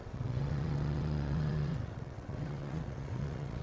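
A vehicle engine running steadily with a low hum, which eases off briefly about two seconds in.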